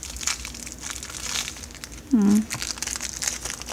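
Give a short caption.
A small plastic parts bag crinkling and crackling as it is handled and opened by hand, in quick irregular crackles.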